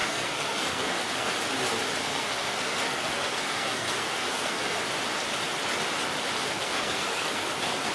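A steady, even hiss of noise with no distinct events.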